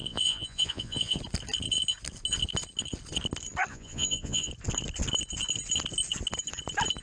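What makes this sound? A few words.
hunting dog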